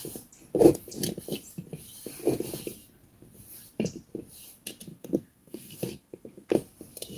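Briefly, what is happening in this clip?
Hand kneading stiff oats-and-flour dumpling dough in a metal bowl: irregular squishing, pressing and rubbing of the dough against the bowl.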